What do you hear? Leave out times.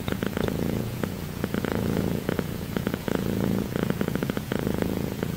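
A domestic kitten purring steadily, a fast low rumble that swells and eases with each breath.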